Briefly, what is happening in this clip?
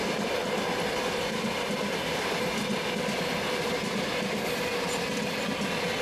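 A TEP70 diesel locomotive passes hauling a passenger train.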